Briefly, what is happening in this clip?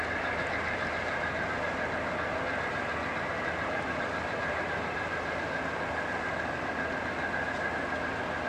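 Steady mechanical running noise with a low hum and a high whine held over it, unchanging throughout.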